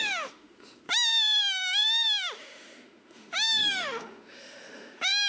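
Kitten meowing four times, high-pitched, the second call long and drawn out, each call dropping in pitch at its end.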